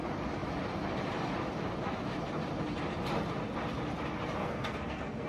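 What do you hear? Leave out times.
Roller coaster train running along its steel track.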